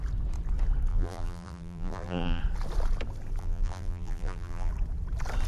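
A hooked speckled trout splashing and thrashing at the water's surface beside a kayak, over a steady rumble of wind on the microphone, with a louder burst of splashing near the end.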